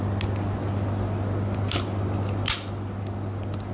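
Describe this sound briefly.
Shimano Curado K baitcasting reel fitted with an aftermarket drag clicker: separate sharp clicks as the star drag is turned.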